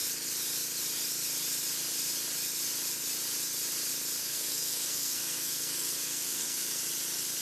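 Pressure washer spraying a jet of water onto the ground: a steady, loud hiss of the spray over the even hum of the washer's motor and pump.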